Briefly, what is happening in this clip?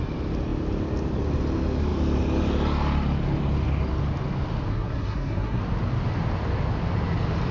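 Street traffic: motor vehicles running close by in a steady din.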